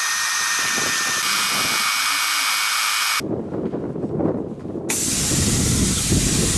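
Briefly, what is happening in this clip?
Wagner Control Pro 250M airless paint sprayer spraying paint through the gun's nozzle.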